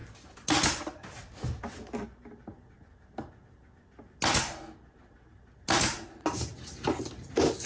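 Irregular sharp knocks and clicks of hard objects being handled, with a few louder knocks about half a second in, near the middle and toward the end, and quieter ticks between them.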